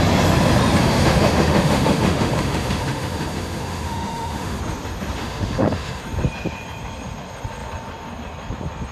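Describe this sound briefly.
Freight train of tank cars, a centerbeam flatcar and gondolas rolling past with clattering wheels and brief faint wheel squeal, fading as the last car goes by and the train moves away.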